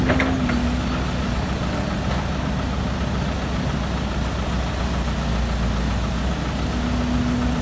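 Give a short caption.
Diesel hydraulic excavator running steadily while it loads a dump truck, its engine drone coming and going as the hydraulics work. A few sharp knocks and clanks come from the bucket and dirt dropping into the steel truck bed.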